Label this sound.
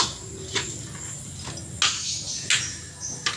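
rooster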